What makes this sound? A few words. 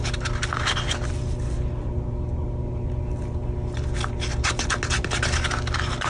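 stir stick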